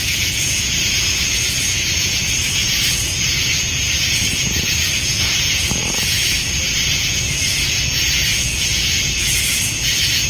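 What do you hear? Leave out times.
Cicadas chorusing in a steady, unbroken high-pitched drone, over a low background rumble.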